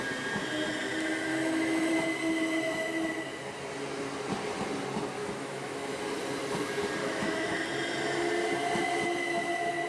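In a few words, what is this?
electric train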